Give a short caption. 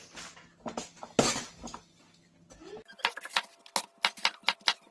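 A large kitchen knife chopping raw potatoes into chips on a plastic chopping board. It starts with a few separate knocks.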